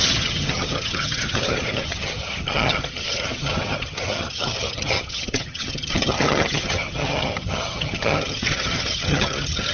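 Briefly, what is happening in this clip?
Mountain bike ridden fast down a rocky, rooty dirt trail: tyres running over dirt and stones, the bike rattling continuously, with sharp knocks as it hits rocks and roots.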